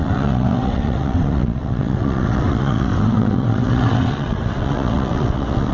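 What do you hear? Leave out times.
Street traffic at an intersection: car and motorcycle engines running and passing.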